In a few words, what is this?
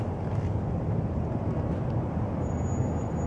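car door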